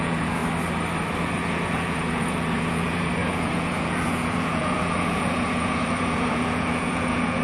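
A steady, unbroken droning rumble with a constant low hum, like a running engine or machine; a fainter higher hum joins about four and a half seconds in.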